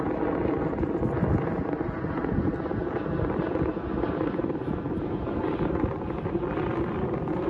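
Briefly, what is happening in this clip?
A steady low engine rumble with a faint droning hum above it.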